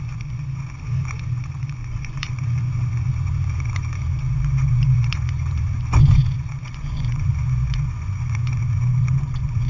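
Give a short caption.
Car engine idling, low and steady, picked up by a camera on the car's front fender.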